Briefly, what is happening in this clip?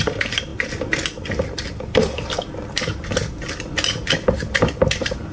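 Paintbrush scrubbing the drumming bunny toy's plastic gear mechanism in a tub of degreaser, with quick irregular scratchy strokes and clicks as the bristles and plastic parts knock together.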